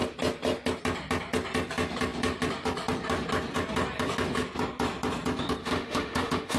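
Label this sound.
dent repair hammer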